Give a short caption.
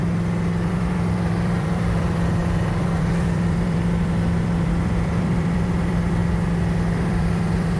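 Cab interior of a military Humvee cruising at highway speed: its diesel V8 engine, drivetrain and tyres make a loud, steady drone with a constant low hum.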